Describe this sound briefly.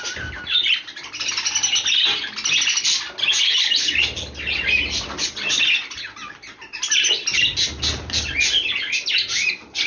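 Budgerigars chattering: a continuous stream of fast, scratchy chirps and warbles with short pauses.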